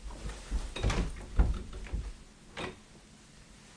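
A string of thumps and knocks as a person walks up to a wooden interior door and tries its knob, which is locked. The loudest knocks come a little after a second in, with a last one near three seconds.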